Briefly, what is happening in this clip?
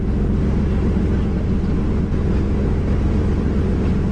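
Fishing vessel's engine running with a steady low drone that does not change.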